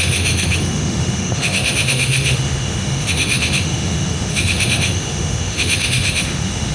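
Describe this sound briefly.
Night-time chorus of calling animals.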